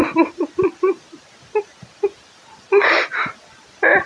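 A woman's wordless, breathy vocal sounds: a quick run of short syllables in the first second, then a few louder gasping breaths.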